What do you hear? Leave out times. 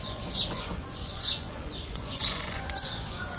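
Rural outdoor ambience: small birds chirping again and again, with a chicken clucking now and then, over a steady high-pitched hum.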